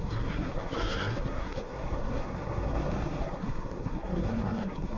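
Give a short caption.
Suzuki Max 100's single-cylinder two-stroke engine running under way on a dirt track.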